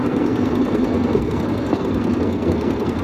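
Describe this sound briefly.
Bamboo train's small engine running steadily as the platform rattles along the rails.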